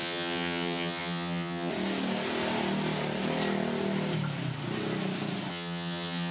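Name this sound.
engine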